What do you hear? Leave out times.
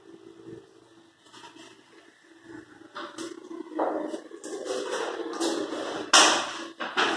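Paper flashcards being handled and rustled.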